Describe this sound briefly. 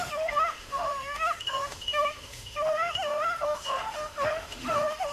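A pack of beagles baying in chorus, many overlapping yelps without a break, as the hounds run a rabbit's track.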